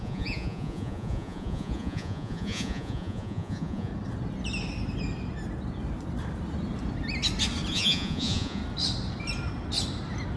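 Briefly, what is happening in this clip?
Wild birds calling.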